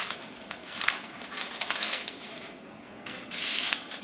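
Parchment paper rustling and crinkling as dough is pressed down on it, first by hand and then with a fork. It comes in several short bursts, the longest near the end.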